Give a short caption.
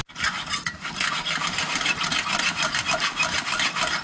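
Fire crackling.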